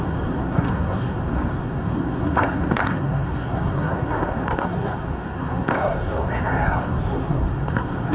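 Footfalls of a young horse moving around on sand footing, with a steady low hum behind and a single sharp click about two and a half seconds in.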